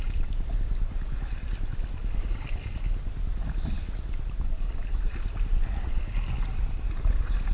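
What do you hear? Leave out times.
A kayak being paddled across open water: paddle strokes splash irregularly and water laps at the hull, over a steady low rumble.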